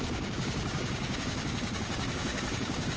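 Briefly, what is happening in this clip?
CH-47 Chinook's tandem rotors turning with the helicopter running on the ground: a loud, steady, rapid chop of blade slap with a deep rumble beneath.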